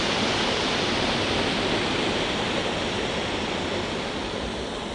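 Steady rush of a stream's running water, a little louder from about half a second in and slowly easing off.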